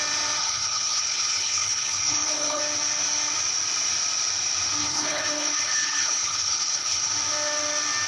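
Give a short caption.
CNC router spindle whining steadily as its small bit carves a relief pattern into a wooden panel.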